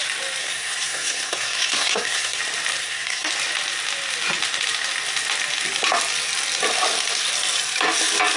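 Floured veal shank slices sizzling in hot olive oil in a cast-iron Dutch oven, a steady frying hiss with crackling spatters. A few sharper clicks and knocks stand out as more slices are laid in with metal tongs.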